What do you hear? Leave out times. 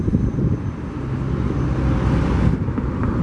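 Jet engines of a taxiing Boeing 777 freighter heard across the airport, a steady rumble and hiss.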